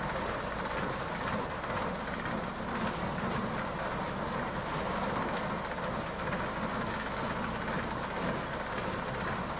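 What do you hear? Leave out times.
Farm machinery running with a steady rattling clatter.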